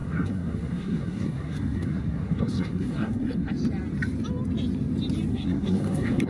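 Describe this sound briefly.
Steady low roar of an airliner's cabin noise in flight, heard through a phone recording.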